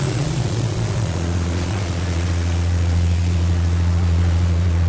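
Jet boat's engine running steadily under way, a loud low drone with a rushing hiss of water and air over it.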